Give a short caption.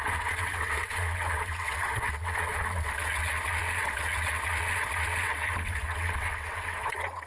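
Boat under way on open water.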